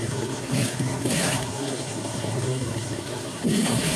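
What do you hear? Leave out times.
Electric sewing machine stitching in several short runs over a steady low motor hum.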